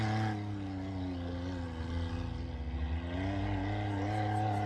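Off-road vehicle engine revving under load, its pitch rising, falling and rising again.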